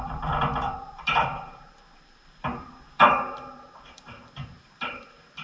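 A series of sharp knocks and clatters, several with a short ringing tail, irregularly spaced; the loudest comes about two and a half seconds in.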